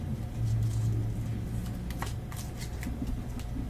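Sleeved trading cards and rigid plastic top loaders being handled and stacked on a table: a few faint, scattered clicks and slides, over a low steady hum.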